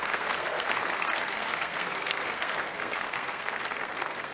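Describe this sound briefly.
Audience applauding.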